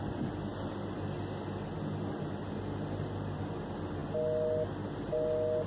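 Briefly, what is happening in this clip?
Telephone busy tone heard through a smartphone's speakerphone.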